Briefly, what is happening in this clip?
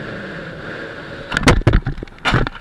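Steady road and engine noise of a moving car as picked up by a dash cam.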